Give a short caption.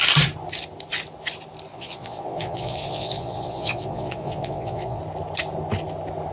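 Soft clay being scraped and pressed by hand into a clear plastic palette, making crunchy crackles and clicks.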